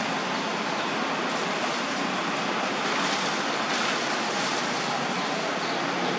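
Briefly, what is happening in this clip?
Steady rushing hiss with no distinct calls, knocks or other events.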